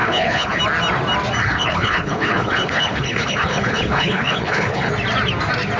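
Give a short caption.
A crowd of young ducklings calling together in a dense, unbroken chorus of quacks and high peeping calls.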